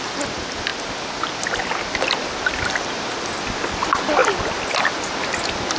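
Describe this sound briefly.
Kayak paddle strokes.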